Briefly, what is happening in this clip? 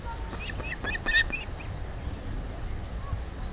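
Ospreys chirping at the nest during a feeding.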